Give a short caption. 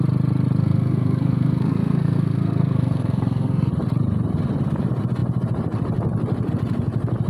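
Motorcycle engine running steadily while riding along the road, heard from the bike the camera is mounted on.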